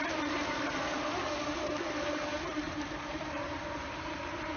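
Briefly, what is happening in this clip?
Several Pro Boat Recoil radio-controlled racing boats running flat out: the steady whine of their brushless electric motors over the hiss of hulls and spray on the water.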